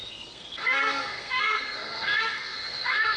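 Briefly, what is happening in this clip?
A weka calling.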